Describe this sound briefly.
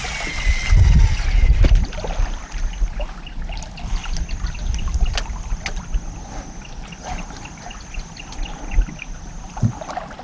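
Water lapping against a small boat's hull.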